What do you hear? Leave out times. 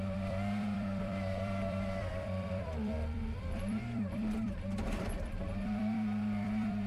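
Komatsu WA40 wheel loader's diesel engine running steadily at working revs.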